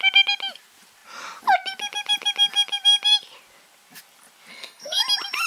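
Young puppies howling in rapid, stuttering yips at a steady pitch, in two bouts of about a second and a half each. A higher, rising howl starts near the end.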